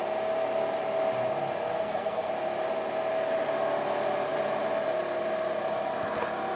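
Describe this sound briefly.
A steady machine hum holding one even tone.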